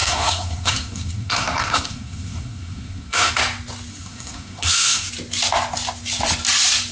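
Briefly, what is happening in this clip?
Plastic automotive instrument cluster being handled on a workbench.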